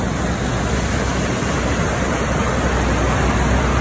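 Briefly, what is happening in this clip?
Floodwater flowing across a street and washing over a brick-paved sidewalk.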